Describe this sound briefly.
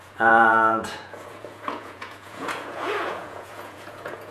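Zip of a fabric carry bag being drawn open, with rustling and rubbing of the cloth as it is handled.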